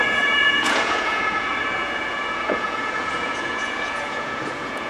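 Emergency vehicle's two-tone siren (Martinshorn) sounding steadily, with a single sharp firecracker bang about a second in.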